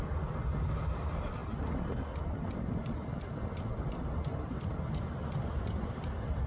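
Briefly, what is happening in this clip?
Tram running along, a steady low engine rumble with road noise.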